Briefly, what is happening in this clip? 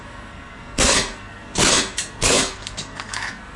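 CZ75 gas blowback airsoft pistol firing: sharp cracks of the shot and slide, some single, some in quick strings of four or five in a row.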